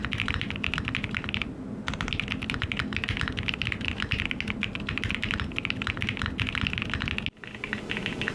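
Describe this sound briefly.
Fast typing on a Tofu65 2.0 custom mechanical keyboard built with NK Cream linear switches, an aluminium plate and full foam (PE, plate and PCB foam), recorded on a dynamic mic: a dense run of key clicks with a few short pauses. It has the sound the builder calls quite creamy, not very deep but not light.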